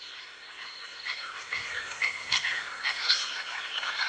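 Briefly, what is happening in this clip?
A flock of birds calling at once.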